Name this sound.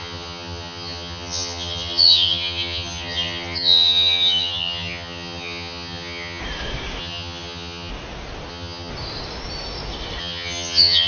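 bird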